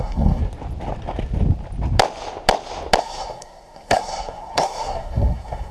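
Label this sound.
pistol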